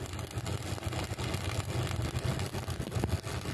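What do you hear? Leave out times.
Electric arc welding on a steel pipe joint with a stick electrode: the arc crackles and hisses steadily, over a low steady hum.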